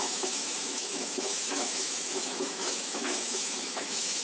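Onion and ginger-garlic paste with ground spices sizzling in hot oil in a non-stick pan, with a spatula stirring and scraping it a few times; the masala is being fried until cooked.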